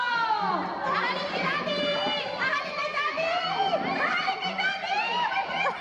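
A group of children shouting and squealing at play, their high voices overlapping, with one long shriek falling in pitch at the start.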